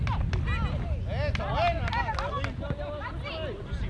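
Shouts and calls from players and spectators across an open soccer field, overlapping and unintelligible, with a few sharp knocks in the first half. A steady low rumble of wind on the microphone runs underneath.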